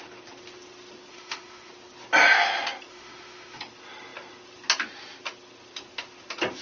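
Scattered faint clicks and small knocks from a plastic shower handle and the old Moen Moentrol valve cartridge being rocked back and forth to work the stuck core out of the valve body, with one louder half-second rasp about two and a half seconds in.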